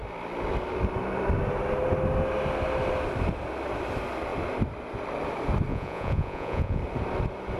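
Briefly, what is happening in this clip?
Triumph Explorer XC's 1215cc three-cylinder engine running under way, its pitch climbing slowly in several long rises as the bike pulls along, with wind buffeting the microphone.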